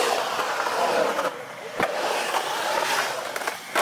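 Skateboard wheels rolling over the concrete of a skate bowl, a steady rolling rumble, with a sharp clack about halfway through and a louder clack near the end.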